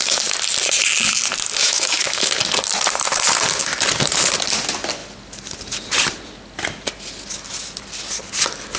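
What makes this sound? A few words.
booster pack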